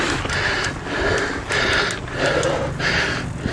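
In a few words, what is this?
breathing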